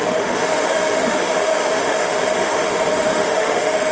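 General-purpose handheld heat gun blowing hot air steadily over a circuit-board chip to reheat its solder: an even rush of air with a steady mid-pitched whine from its fan motor.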